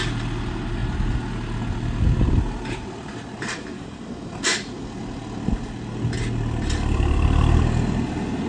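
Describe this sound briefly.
Farm tractor engines running as tractors carry wrapped silage bales along a gravel track.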